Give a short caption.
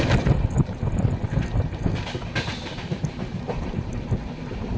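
Passenger train running at speed, heard from an open coach door: wheels rumbling and clattering on the track, with wind buffeting the microphone.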